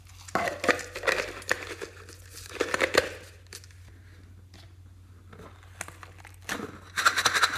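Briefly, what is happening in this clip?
Hands handling hollow plastic toys and foam beads over a tray of slime.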